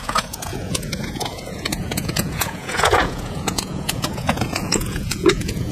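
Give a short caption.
Saw cutting through wood in rapid back-and-forth strokes, in two long spells with a pause between them.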